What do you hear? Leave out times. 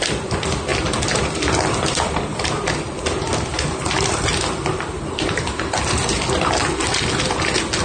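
Wet, soapy hands rubbing a sliver of bar soap into thick lather: faint, continuous squishing made of many small, irregular wet clicks.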